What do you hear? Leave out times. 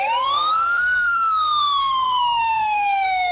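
Emergency-vehicle siren in wail mode, loud.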